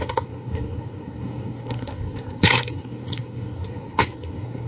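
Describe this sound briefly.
Plastic DVD keep case being handled: a string of sharp clicks and snaps as the case is opened and the disc is popped off its centre hub.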